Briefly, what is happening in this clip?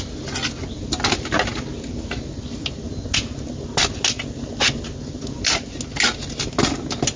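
Machete blade chopping into green bamboo, with sharp single strikes.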